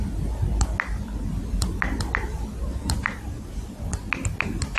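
Sharp, separate clicks of typing on a smartphone's on-screen keyboard. They come irregularly at first, then in a quicker run near the end as letters go in.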